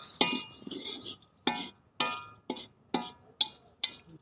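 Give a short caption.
A metal stirring rod clinking and scraping against a large iron kadhai as corn kernels are stirred through hot sand.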